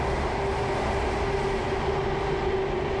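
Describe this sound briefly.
Underground MRT train running between stations, heard from inside the carriage.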